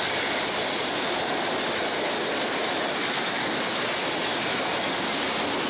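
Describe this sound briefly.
Freight train cars (autoracks and boxcars) rolling past close by: steady, loud noise of steel wheels running on the rails.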